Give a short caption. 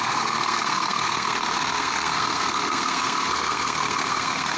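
Cummins ISC inline-six diesel of a 2000 Blue Bird TC2000 rear-engine school bus idling steadily.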